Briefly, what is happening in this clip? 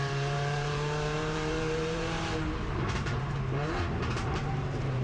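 Mercedes CLA45 AMG race car's turbocharged four-cylinder engine heard from onboard, running hard. The engine note holds and steps several times.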